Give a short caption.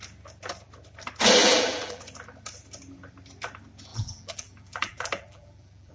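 Cordless drill-driver running in four short bursts as it drives screws into an air conditioner's wiring terminal block, with small clicks of handling between the bursts.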